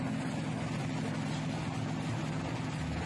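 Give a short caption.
Peanut-shelling machine running with a steady low drone.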